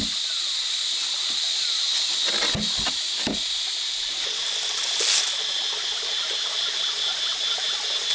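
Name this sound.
stream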